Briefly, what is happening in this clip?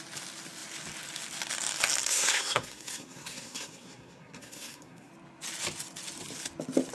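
Tissue paper and plastic wrapping crinkling and rustling as a tarot deck is unwrapped by hand.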